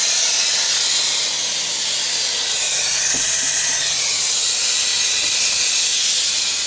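A steady, loud hiss of rushing noise with a faint low hum beneath it, and one brief knock a little after the middle.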